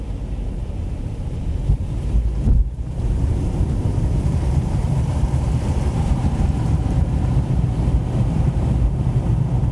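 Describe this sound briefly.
A car driving on a city road.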